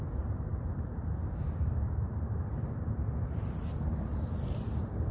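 Steady low outdoor background rumble with no distinct sounds in it.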